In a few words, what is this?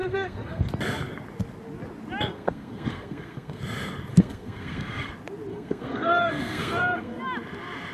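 shouting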